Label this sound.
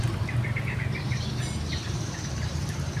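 bird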